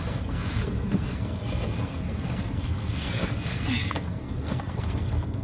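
Clothing rustling and a body shifting on a car seat as someone pulls on pants, over a steady low rumble inside the car.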